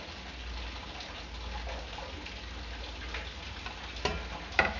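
Chopped onion pattering into a steel mixing bowl as a hand scrapes it off a plate, with two sharper clicks near the end.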